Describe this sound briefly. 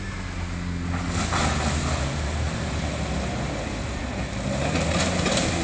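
Land Rover Series III engine running as the truck climbs a dirt mound off road.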